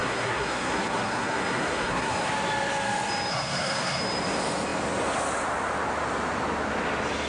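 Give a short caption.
Train running on rails.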